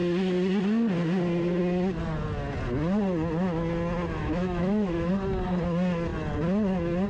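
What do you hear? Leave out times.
2018 Yamaha YZ125's single-cylinder two-stroke engine at race throttle. Its pitch climbs and drops again and again as it is revved out, shifted and rolled on and off the throttle around the track.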